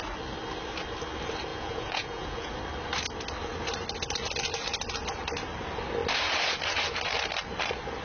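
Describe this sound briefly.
Steady hum of the electric fan drawing the charcoal fire in a miniature live-steam locomotive's firebox.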